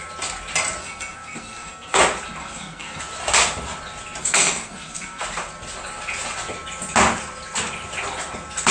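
Plastic packing straps being cut and pulled off a cardboard refrigerator box: about six sharp snaps, a second or two apart, with small rustles in between.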